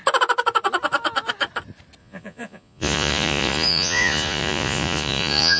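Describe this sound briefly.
A man laughing heartily in quick bursts.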